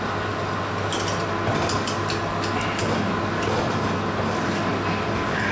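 Metal utensil clicking and scraping against an oven tray while fish is turned under a hot grill, several sharp ticks between about a half and three and a half seconds in, over a steady hum and hiss from the open oven.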